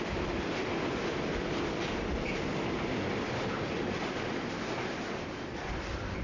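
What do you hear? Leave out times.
Freight train of tank wagons passing close by.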